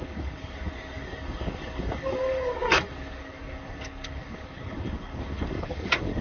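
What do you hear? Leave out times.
Detroit Diesel Series 60 inline-six diesel of a fire truck idling with a steady low rumble, with three sharp metallic clicks along the way.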